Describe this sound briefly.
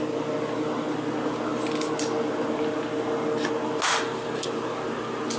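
Eggs cracked and separated over glass measuring jugs: a few sharp knocks and taps.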